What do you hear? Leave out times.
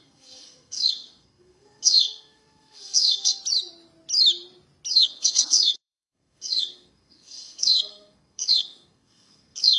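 Juvenile white-eyes (pleci, kecial kuning) calling for their parents.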